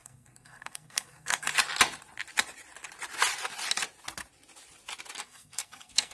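Clear plastic blister tray and cardboard box being handled and slid apart as packaging is opened: a run of sharp plastic clicks and crinkles, thickest in the middle.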